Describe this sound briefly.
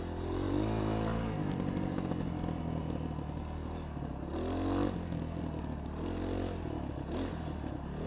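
Honda 230 dirt bike's single-cylinder four-stroke engine running under load on a trail ride, its pitch rising and falling again and again as the throttle opens and closes.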